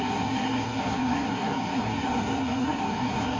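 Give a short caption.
Forage chopper running steadily while chopping oats.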